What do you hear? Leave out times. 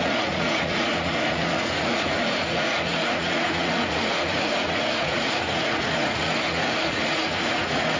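Steady, loud machinery noise from a mobile hydraulic block-making machine at work, its hydraulic power unit and mould vibrators running, mixed with the diesel engine of a wheel loader working beside it. There is a fast, even pulsing in the low end.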